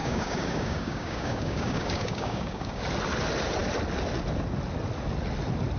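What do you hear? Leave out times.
Strong wind buffeting the microphone over surf washing against a rocky shore, swelling and easing in gusts.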